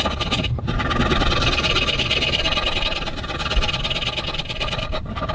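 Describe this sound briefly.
Iwasaki fine-cut curved half-round file rasping across a carved hard-maple guitar top in quick, steady strokes.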